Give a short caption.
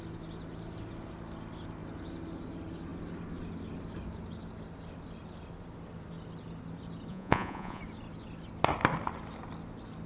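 Cessna T206H Turbo Stationair amphibian's turbocharged six-cylinder engine and propeller droning steadily as the floatplane climbs away, slowly fading.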